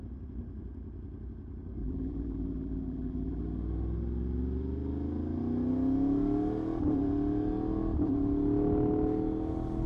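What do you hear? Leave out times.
Yamaha R1's inline-four engine accelerating hard.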